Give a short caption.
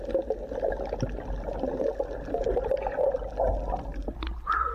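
Water sloshing and gurgling around a camera moving through the sea, muffled as it dips underwater, with scattered small knocks and splashes.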